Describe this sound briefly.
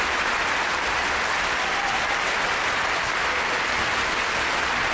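Concert-hall audience applauding steadily after a violin concerto.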